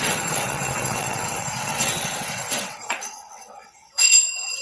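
A motor vehicle's engine running nearby, fading out after about three seconds. About four seconds in, a sharp metallic clink that rings on briefly in a few high tones.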